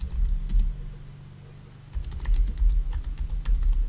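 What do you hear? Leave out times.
Typing on a computer keyboard: three long runs of rapid key clicks with short pauses between them, over a faint steady low hum.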